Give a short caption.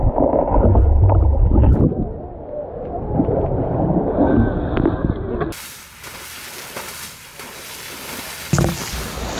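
Asian elephant splashing through pool water: loud churning, gurgling water with a low rumble on the microphone.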